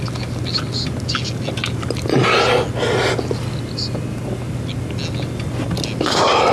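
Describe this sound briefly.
A man's strained exhales and grunts during a set of rear-delt flyes on a weight machine.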